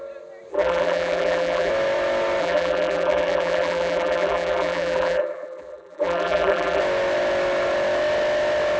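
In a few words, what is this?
steam whistle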